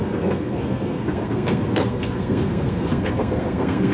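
Passenger train running, heard from inside the carriage: a steady low rumble with a few light clicks.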